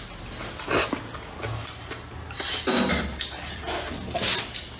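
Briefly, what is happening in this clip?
Close-miked eating of braised pork belly: wet chewing and lip smacking, with chopsticks clicking against the plate.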